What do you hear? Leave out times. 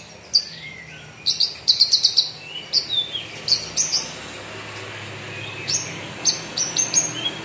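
Caged Horsfield's bush lark (branjangan) singing continuously: sharp high chirps, trills and down-slurred whistles.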